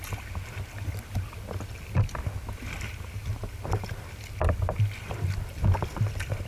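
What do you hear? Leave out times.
Water lapping and gurgling along a moving kayak's hull, with wind rumbling on the camera microphone and scattered light knocks.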